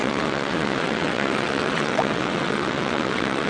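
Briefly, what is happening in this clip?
Fast river water rushing steadily over rocks.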